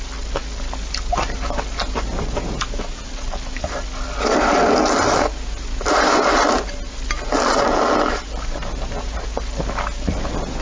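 A person slurping rice noodles from a bowl of soup: three long slurps about halfway through, with small clicks between them.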